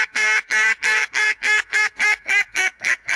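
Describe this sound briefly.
Hand-blown duck call imitating a hen mallard's quacks, sounded by a hunter to draw ducks in to the decoys. It plays two series, each opening with a long drawn-out quack and running into shorter, quicker quacks.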